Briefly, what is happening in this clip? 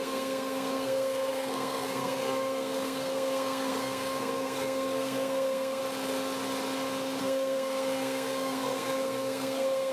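Handheld stick blender running steadily, a constant motor hum, its head submerged in thick cream soap batter to blend it toward trace.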